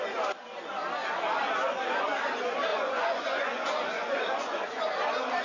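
Indistinct chatter of many people talking at once in a busy shop, with a brief sudden drop in level less than half a second in.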